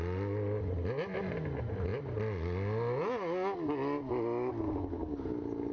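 Yamaha XJ6 600 cc inline-four motorcycle engine under throttle. It revs up and drops back several times, then settles to a steady pitch near the end.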